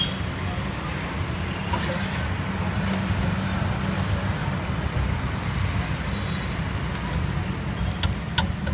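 Steady sizzling hiss of a dosa cooking on a hot flat griddle, over a low steady rumble, with a few faint clicks from the metal spatula near the end.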